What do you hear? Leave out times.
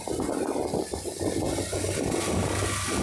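Road and traffic noise heard from a vehicle moving along a wet street: engine noise, a hiss, and dense crackling rattles.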